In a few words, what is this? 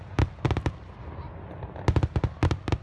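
fireworks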